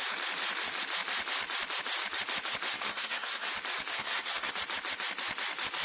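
Replica 1885 ten-barrel hand-crank Gatling gun firing .22 LR in a long, rapid, even stream of shots, several a second, as the crank is turned. The burst starts about a third of half a second in and stops near the end.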